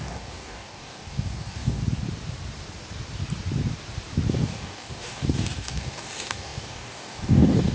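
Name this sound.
rustling leaves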